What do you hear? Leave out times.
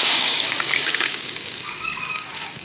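Sizzling as a beaten-egg and red-chili mixture hits hot oil in a wok: it starts suddenly and loud.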